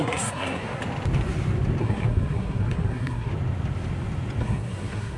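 Road and engine noise inside a moving van's cabin: a steady low rumble that grows louder about a second in.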